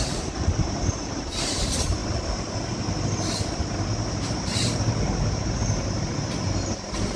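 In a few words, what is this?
servo motor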